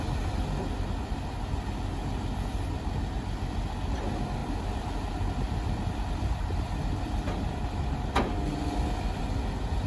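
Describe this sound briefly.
MAN 26.320 truck's six-cylinder diesel engine idling steadily while it drives the hydraulics of the Palfinger PK12000 loader crane as the boom is raised and extended. A few sharp clicks or knocks sound over it, four in all.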